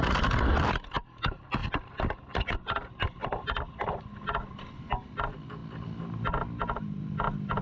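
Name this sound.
motorcycle crash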